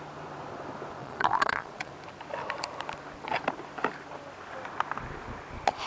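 Close-up handling noise of a small action camera: irregular scrapes, clicks and knocks as a hand grips and shifts it.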